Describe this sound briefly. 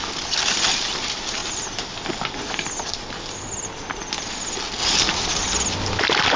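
Footsteps on loose stones and rustling through tall grass.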